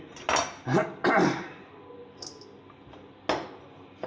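A chef's knife scraping across a wooden cutting board and sliced bell pepper dropping into a stainless steel mixing bowl, several loud clattering scrapes in the first second and a half. Quieter handling follows, then a single sharp knock.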